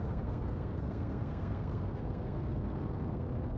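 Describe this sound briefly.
Loud, steady wind rush and buffeting on the microphone at highway speed, about 100 km/h, with the Honda CBR 250R's single-cylinder engine running at a steady cruise underneath.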